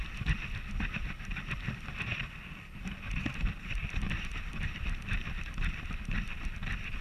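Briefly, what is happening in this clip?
Continuous rumbling and knocking of a camera strapped to a border collie's harness, jostled and rubbed as the dog moves, with wind on the microphone.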